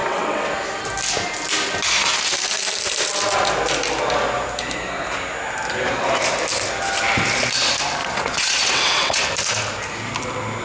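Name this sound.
tape measure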